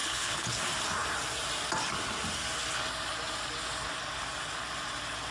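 Shrimp sizzling as they sauté in butter and olive oil in a stainless steel pan, stirred with a spatula; a couple of clicks of the spatula against the pan, the sharper one about two seconds in.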